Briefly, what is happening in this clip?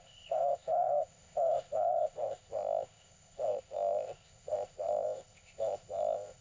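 Spotted dove cooing.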